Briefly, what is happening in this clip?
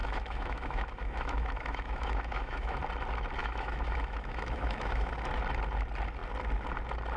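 Mountain bike riding fast over a rocky gravel trail: wind rumbling on the action camera's microphone, with tyres crunching over stones and the bike clattering.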